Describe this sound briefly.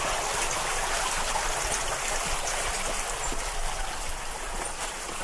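Water running steadily in a small stone irrigation channel beside a cobbled street, an even rushing trickle.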